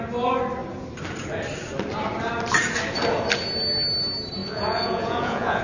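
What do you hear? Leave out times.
Fencing bout: sharp clicks and knocks of blade contact and footwork on the strip.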